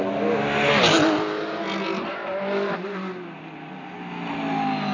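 GT race cars at speed on the circuit. One passes close about half a second in, its engine note dropping as it goes by. The sound then fades and builds again as more cars approach near the end.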